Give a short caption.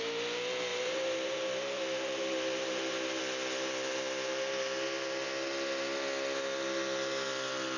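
Chevy small-block V8 of a 4x4 street truck running under full load while pulling a weighted sled, its note held high and steady with the pitch wavering.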